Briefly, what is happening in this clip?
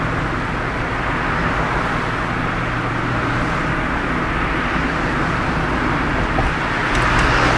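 Mazda ND Roadster driving with the top down: a steady low four-cylinder engine hum under wind and road noise.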